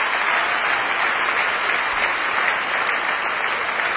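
A large audience applauding steadily, dense clapping with no break.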